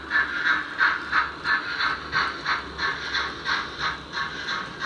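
Model steam locomotive chuffing steadily, about three even beats a second, over a low steady hum. This is the kind of steam exhaust effect a model's DCC sound decoder plays.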